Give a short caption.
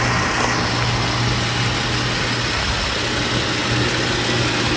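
Jeep Wrangler JK Rubicon's engine idling steadily.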